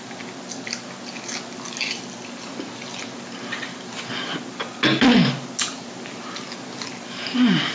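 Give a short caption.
Close-up chewing and lip-smacking of a person eating French fries, with scattered small wet mouth clicks.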